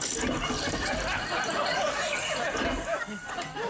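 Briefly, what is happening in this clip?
An old high-level toilet cistern running on and won't stop, while its pull chain is jerked.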